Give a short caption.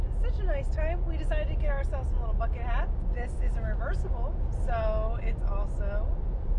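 Steady low road and engine rumble inside a moving vehicle's cabin, under a woman's talking and laughter.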